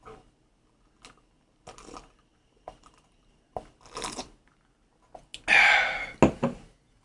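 Sips and swallows of juice from a glass of iced juice, with small clinks of ice. About five and a half seconds in, the ice rattles as the glass is lowered, and it is set down on the countertop with a sharp knock.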